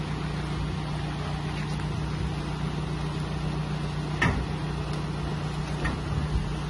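Van engine idling with a steady low hum, with a few knocks from goods being loaded into its cargo area. The clearest knock comes about four and a half seconds in, and two smaller ones come near the end.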